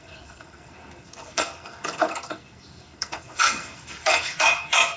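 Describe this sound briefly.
Aviation snips and pliers working a thin light-gauge steel hollow section: scattered sharp metallic clicks and crunches.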